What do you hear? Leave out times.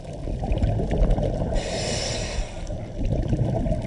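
Scuba diver breathing through a regulator underwater.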